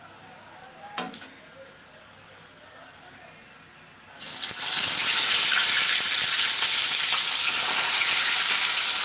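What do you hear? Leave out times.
Small whole tengra fish frying in hot mustard oil in a kadhai.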